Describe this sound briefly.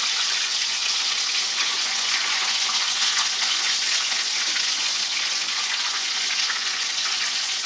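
Batter-dipped potato samosa pinwheels deep-frying in hot oil in an aluminium wok: a steady sizzle with small crackles, while a slotted metal spatula stirs and turns them in the oil.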